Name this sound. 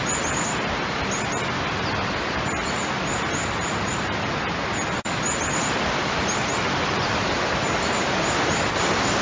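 songbird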